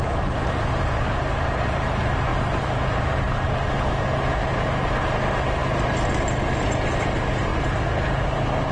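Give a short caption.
Motorcycle under way, its engine running with a loud, steady low rumble.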